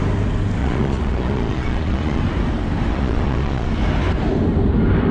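Steady street noise with the low rumble of a motor vehicle.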